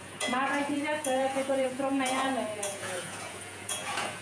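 A spatula stirring meat frying in a metal kadai: scraping, faint sizzling, and sharp clinks of the spatula against the pan near the end. A voice talks briefly over it in the first half.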